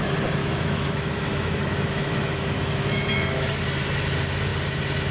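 Mobile crane's engine running at a steady, loud hum; the sound cuts off at the end.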